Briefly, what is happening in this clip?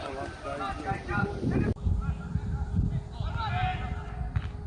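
Footballers shouting and calling to each other across an outdoor grass pitch during play, with a few dull thumps.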